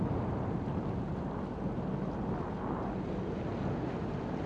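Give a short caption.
Wind buffeting the microphone over the steady low drone of a sailboat's inboard engine, motoring after the wind has died.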